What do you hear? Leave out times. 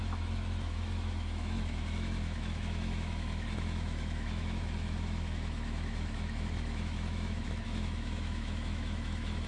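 Kawasaki ZX-10R inline-four engine idling steadily on fresh oil, run after a clutch change to check for leaks.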